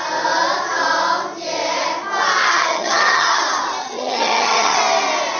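A group of schoolchildren shouting together in unison, in about five short phrases one after another.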